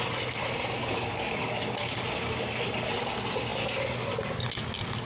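Sump pump running with a steady mechanical hum. Two sharp knocks sound over it, one about one and a half seconds in and a louder one near the end, as a plastic cap is handled at a clay drain pipe.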